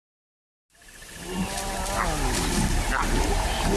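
Silence, then about a second in lion calls fade in: a run of moaning calls that fall in pitch and grow louder toward the end.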